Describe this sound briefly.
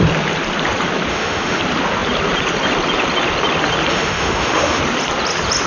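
Steady rushing of flowing river water, as over a shallow riffle.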